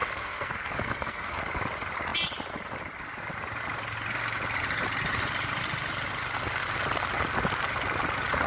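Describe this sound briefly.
Busy street ambience: many people's voices mixing into a steady chatter.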